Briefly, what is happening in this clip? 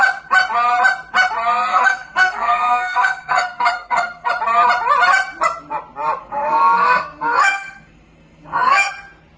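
GK Calls 'Solution' short-reed Canada goose call blown by hand.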